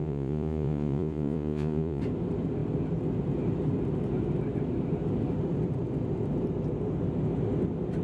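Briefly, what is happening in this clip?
Cabin noise inside an Airbus A320-214 on descent: a steady, low rush of airflow and engine noise, with a few faint clicks.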